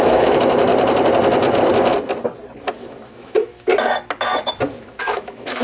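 Sewing machine stitching steadily through several layers of quilt fabric and batting, stopping about two seconds in. After that, a few short clicks and rustles as the quilt is moved.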